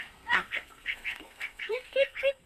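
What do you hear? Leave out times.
Pet ducks quacking in a quick cluster of short calls.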